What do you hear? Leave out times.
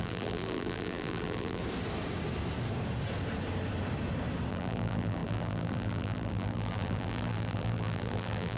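Double-stack intermodal well cars rolling steadily past, a continuous rumble and clatter of steel wheels on rail with some wheel squeal.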